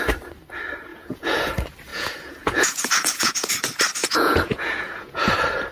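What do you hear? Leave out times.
A hiker breathing hard while climbing, with short panting breaths one after another and the crunch and click of footsteps on dry leaves and stones.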